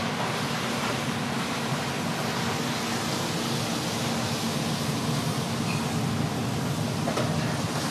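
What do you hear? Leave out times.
Steady roar of a restaurant wok burner under a large wok of hot oil, with a constant low hum and the sizzle of pork kidney being stir-fried.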